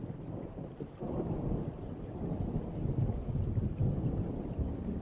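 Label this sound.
thunder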